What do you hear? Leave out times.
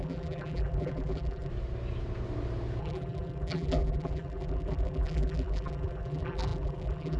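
Fishing boat's engine running with a steady low drone, with scattered sharp clicks and knocks from the deck.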